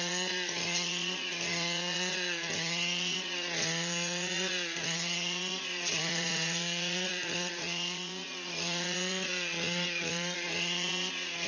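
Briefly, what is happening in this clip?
Two-stroke brush cutter running at full throttle.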